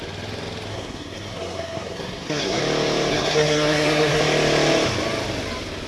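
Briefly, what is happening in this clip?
UTV engine running as it drives up through soft mud.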